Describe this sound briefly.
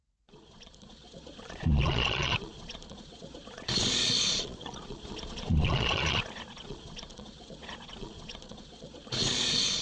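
Scuba diver breathing through a regulator.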